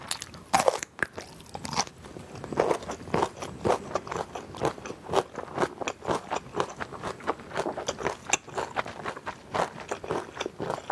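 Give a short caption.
Crunching and chewing of yellow pickled radish (danmuji), a dense, irregular run of crisp crunches.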